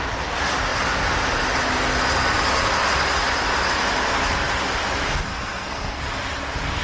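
Loaded MAN F90 dump truck driving past, its diesel engine and tyres making a steady rumble that swells slightly in the middle and eases off near the end.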